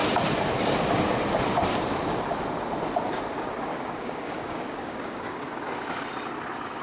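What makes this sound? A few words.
train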